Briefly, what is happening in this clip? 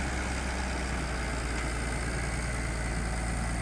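New Holland T7040 tractor's diesel engine running steadily at close range.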